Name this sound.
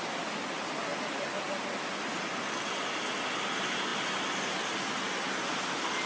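rain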